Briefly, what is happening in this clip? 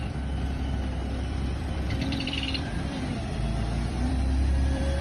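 Front-loader garbage truck's diesel engine idling while its hydraulic lift arms lower the front container.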